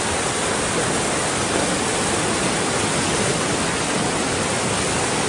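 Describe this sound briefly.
Steady rushing of river water flowing through open leads in the ice, an even hiss.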